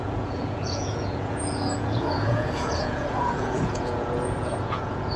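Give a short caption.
Outdoor ambience: a steady background hum with voices of people in the background and scattered short, high bird chirps.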